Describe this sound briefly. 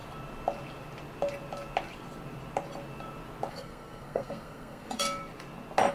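Wooden spoon scraping and tapping against a ceramic bowl while scooping soaked glutinous rice, a string of light clicks and taps.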